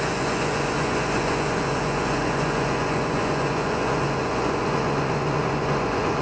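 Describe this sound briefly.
Class 222 Meridian diesel multiple unit pulling out, its underfloor Cummins diesel engines running loud and steady under power, with a steady low engine tone that shifts slightly in pitch now and then.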